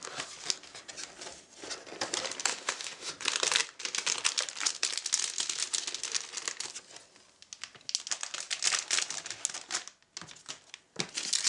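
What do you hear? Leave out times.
Plastic packaging crinkling as a motherboard is unboxed: the anti-static bag and cables in a clear plastic bag handled, along with cardboard box parts. It comes in irregular bursts with a few short pauses.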